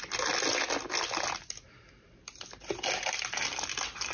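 Plastic cookie packaging crinkling as it is handled and opened. The crackle comes on and off and stops briefly about two seconds in.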